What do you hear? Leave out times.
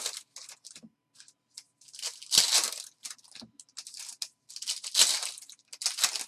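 Basketball trading-card pack wrappers being torn open one after another.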